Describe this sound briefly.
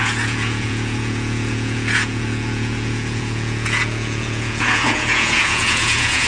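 A 160 kW drum wood chipper running under load and chipping wood logs.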